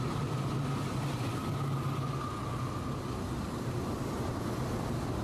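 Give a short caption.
Diesel locomotive hauling a container freight train approaches.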